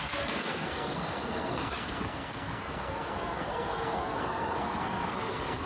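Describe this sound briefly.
Electric go-kart driving hard on an indoor track: a steady rush of motor and tyre noise with a faint motor whine.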